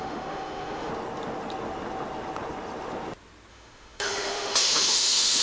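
Gear-cutting machine running steadily, a low mechanical noise with two steady tones over it, while cutting oil is fed to the cut. The sound drops away about three seconds in, and about a second later a loud steady hiss begins.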